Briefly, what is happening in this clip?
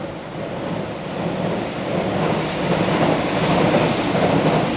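JR Central local electric train crossing a steel girder bridge.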